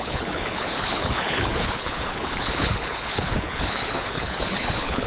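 Whitewater rapid rushing loudly around a kayak as it runs down through the waves, with paddle splashes and irregular low buffeting on the microphone.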